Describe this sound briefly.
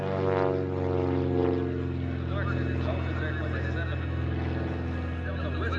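Super Chipmunk aerobatic plane's piston engine and propeller passing overhead.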